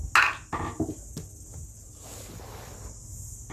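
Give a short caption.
Screwdriver working the screws out of a subwoofer driver's mounting frame.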